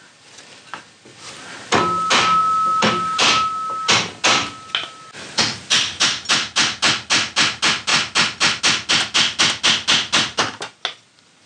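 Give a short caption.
Repeated hammer taps on a wooden dowel held against a brass rifle trigger guard, bending the brass to close a gap at the front of the guard.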